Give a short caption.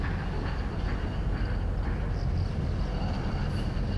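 Steady low rumble of distant traffic, with faint thin high tones that come and go.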